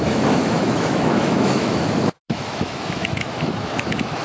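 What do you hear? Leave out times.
Steady rumble and whir of vehicles crossing a steel truss bridge's open steel-grate road deck.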